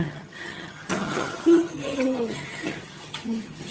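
Soft, indistinct voices of girls talking quietly, with a light click about a second in.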